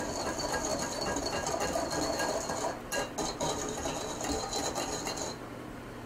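Wire whisk beating an oil-and-balsamic-vinegar glaze in a small glass bowl: a rapid, even clicking of the wires against the glass, with a couple of louder taps about two and a half seconds in. The whisking stops a little before the end.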